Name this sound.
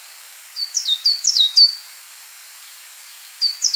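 songbird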